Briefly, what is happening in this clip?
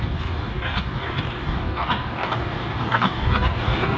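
Heritage Victorian Railways rail motor approaching and passing, its engine hum growing steadily louder.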